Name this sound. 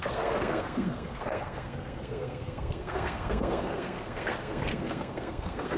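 water splash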